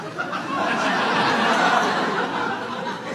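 Audience laughing, swelling about half a second in and fading away near the end.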